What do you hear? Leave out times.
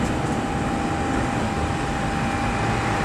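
CAF Urbos 3 low-floor electric tram running along its rails, passing close by.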